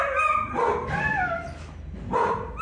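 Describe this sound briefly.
Several kennelled shelter dogs howling and whining over one another, broken by frequent short barks and yips.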